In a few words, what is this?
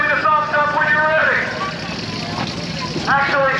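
crowd and cars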